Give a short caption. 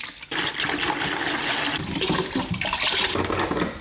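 Coolant being poured from a 5-litre container into a bucket: a few light knocks first.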